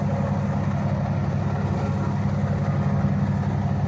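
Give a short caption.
A large engine running steadily, a loud, even low drone that does not change in pitch.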